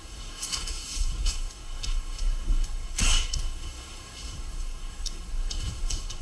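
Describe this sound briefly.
Irregular clicks and light knocks of small plastic and metal parts being handled as a graphics card's cooler header cables are plugged in.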